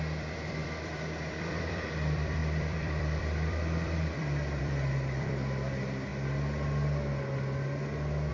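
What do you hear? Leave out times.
Diesel farm tractor engine running under load while pulling a rotary tiller through a rice paddy, its pitch wavering up and down as the load changes.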